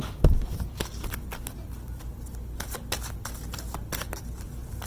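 Oracle card deck being shuffled and handled: faint, irregular flicks and rustles of the cards, a little louder in the first second.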